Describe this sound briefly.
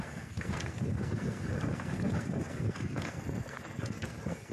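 Mountain bike descending a dirt forest trail at speed: tyres rolling over dirt and roots with constant irregular knocking and rattling from the bike, and wind on the microphone.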